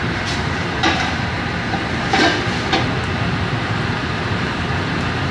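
Steady low rumble and hiss of a commercial kitchen, with a sharp click about a second in and a louder clack about two and a half seconds in followed by a lighter one, as a stainless gas range's burner is turned on and lit.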